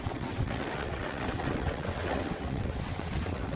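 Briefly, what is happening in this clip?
Wind buffeting the microphone over the hiss and scrape of a snowboard's edge carving on snow.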